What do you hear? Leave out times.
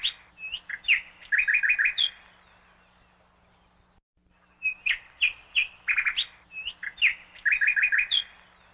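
Recorded birdsong looped as a soundtrack.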